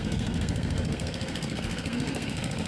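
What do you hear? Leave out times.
An engine running steadily.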